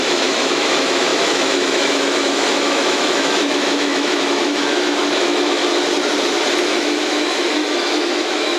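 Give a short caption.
JR West 115 series electric train pulling out of the station.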